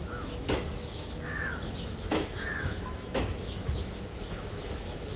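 Crows cawing several times, about a second apart, with small birds chirping faintly, over a low steady rumble.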